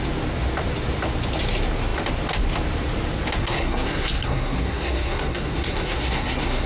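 Toothbrush bristles scrubbing the metal levers of a turntable's tone-arm mechanism, making irregular scratchy rubbing strokes.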